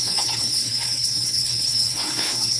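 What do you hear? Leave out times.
Galvanized sheet-metal duct sections handled and fitted together by hand: scattered light metallic clanks and rattles.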